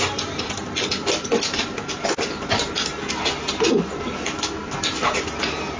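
Eating sounds close to the microphone: irregular crisp crunching and chewing of pan-fried dumplings and fried food, with a couple of short pitched mouth sounds.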